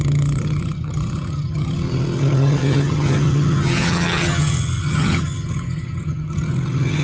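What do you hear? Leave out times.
Small four-stroke pit bike engine revving up and down over and over as it is ridden around a dirt track.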